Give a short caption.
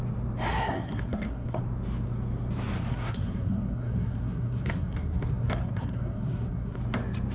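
Scattered light metallic clicks and clinks as a 17-tooth motorcycle front sprocket and its slack drive chain are wiggled by hand onto the shaft.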